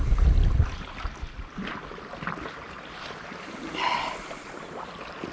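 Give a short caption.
Wind buffeting the microphone.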